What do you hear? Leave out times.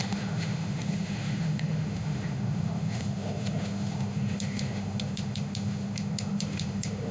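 Lollipop wrappers being handled and peeled open: crinkling of paper and plastic wrapper.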